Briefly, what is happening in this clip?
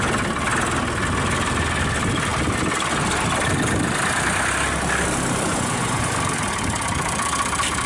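1989 Ford 3910 Series II farm tractor's three-cylinder engine running steadily, its note shifting in pitch a few times.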